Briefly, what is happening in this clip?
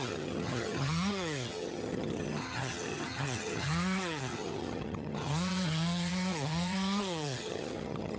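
Chainsaw revving up and dropping back over and over after a brief lull, with a few longer stretches held at full speed while it cuts into pine wood.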